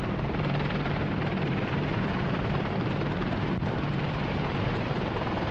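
AH-64 Apache attack helicopter flying low past, its rotor and engine noise steady throughout.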